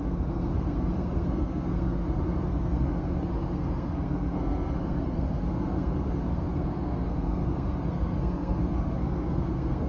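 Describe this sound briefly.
Steady cabin drone inside a Boeing 737-900 airliner during its descent: the twin CFM56 turbofan engines and the airflow around the fuselage, heard through the cabin wall as an even rushing noise with a low, steady hum.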